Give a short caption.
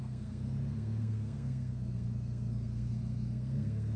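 Nissan Hardbody D21 pickup's engine running at low revs under light throttle as the truck creeps forward, its pitch rising and falling a little.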